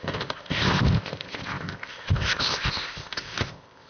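Cardboard shipping box, plastic wrap and paper being handled and pulled open: irregular rustling, crinkling and tearing, loudest about a second in.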